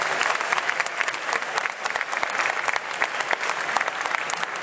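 Audience applauding: many hands clapping in a dense, steady patter that carries on without a break.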